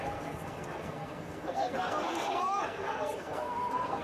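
Several voices calling out and chatting at once during play in an amateur football match, over a steady open-air background.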